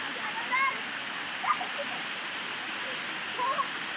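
Small waterfall pouring over rock close by, a steady rushing of water, with short voice calls over it now and then.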